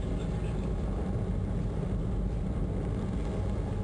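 Five Saturn V first-stage F-1 rocket engines firing together in a static test: a loud, steady, deep roar with no break, heard as played back over a presentation's speakers.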